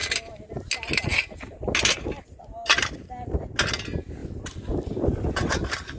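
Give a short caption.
A knife cutting up a raw chicken on a metal tray.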